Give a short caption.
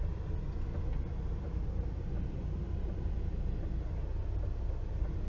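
Heavy lorry's diesel engine running, heard from inside the cab while driving, a low steady rumble. It grows louder in the later part.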